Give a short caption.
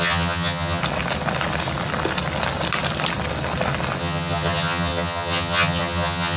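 Earthenware hot pot of broth heating on a tabletop burner, not yet at the boil: a faint steady low hum with scattered small ticks and pops.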